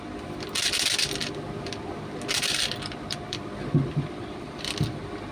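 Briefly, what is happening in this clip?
Candy-coated chocolate gems rattling inside a plastic candy tube in three short bursts, the last one fainter, after a single sharp click.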